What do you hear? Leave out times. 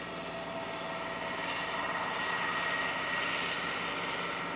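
Small ride-on road roller's engine running steadily as it rolls across turf, a continuous drone that swells a few times.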